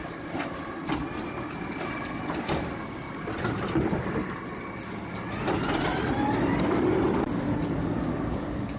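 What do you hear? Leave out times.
Garbage truck driving past close by.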